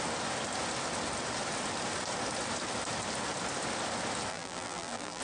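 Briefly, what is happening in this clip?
A steady, even rushing noise like rain, with no speech.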